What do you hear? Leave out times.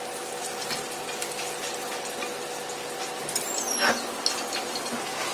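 Chicken samosas frying in a skillet of oil: a steady sizzle with a couple of sharp clicks from a metal spatula against the pan.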